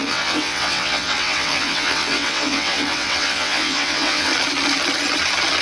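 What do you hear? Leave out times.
Steady hiss of rain and wet-road noise heard from inside a moving vehicle, with a mechanical rattle from the vehicle.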